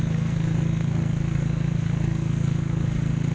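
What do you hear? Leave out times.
Engine of an open-sided vehicle running steadily while driving along a road, a constant drone with road and wind noise around it.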